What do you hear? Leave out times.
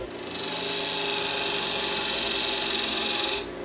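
Wood lathe running while a hand-held turning tool scrapes a belt groove into the rim of a spinning plywood disc to make a pulley.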